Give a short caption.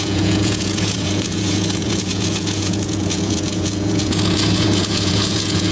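Stick (shielded metal arc) welding powered by a Denyo DLW-500ISW diesel engine-driven welder: the arc crackles steadily and evenly, the sound of a stable arc, over the steady hum of the welder's diesel engine.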